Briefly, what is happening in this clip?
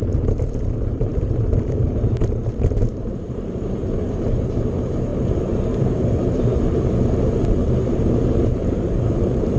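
Steady low rumble of riding noise on a moving mountain bike: wind buffeting the camera microphone, mixed with tyres rolling.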